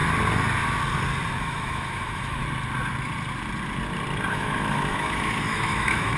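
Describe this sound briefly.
Road traffic heard from a moving bicycle: steady wind and road noise.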